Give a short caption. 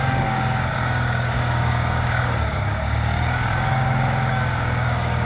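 Gehl 360 skid steer loader running steadily as it is driven and its loader arms are raised.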